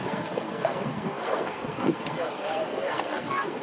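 Mud pot of thick gray mud bubbling, a rapid string of short plops and gurgles with a few sharper pops as bubbles burst at the surface.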